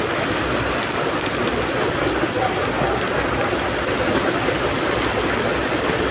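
Panipuri puris frying in hot oil in an aluminium kadai on a low flame: a steady, soft sizzle with fine crackles.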